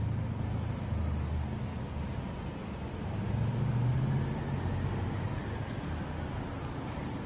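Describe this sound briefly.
Diesel city buses running in street traffic, their engines holding a steady low note.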